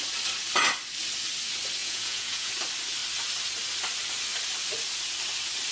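Finely chopped onion and red pepper sizzling steadily as they start to fry in hot oil in a pan of browned meat, the beginning of a sofregit. A sudden loud burst about a second in.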